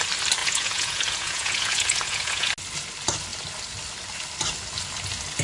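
Sliced onion, bell peppers and tomato sizzling as they fry in hot oil in a frying pan, a steady hiss that drops suddenly to a quieter level about three seconds in. In the second half a fork stirs them, with a few clicks against the pan.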